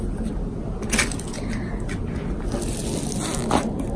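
Soft white modelling clay being broken and pressed by hand onto a mound of clay, giving a few faint, short crackling and tearing sounds.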